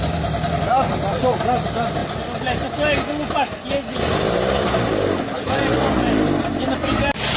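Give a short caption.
UAZ off-road vehicle engines revving under load while driving through deep mud and ruts.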